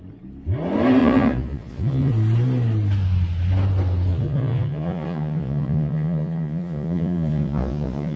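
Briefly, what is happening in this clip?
2019 Yamaha GP1800R WaveRunner's engine running under way over water.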